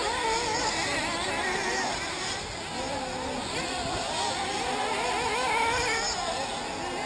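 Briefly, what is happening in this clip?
Several 1/8-scale nitro RC buggy engines buzzing at high pitch, overlapping, each rising and falling in pitch as the buggies accelerate and back off around the track.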